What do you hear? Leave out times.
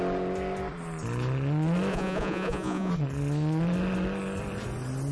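Volkswagen Golf GTI MK6's turbocharged four-cylinder engine through an XForce performance exhaust, accelerating hard. The engine note climbs, drops sharply at each upshift, and climbs again several times.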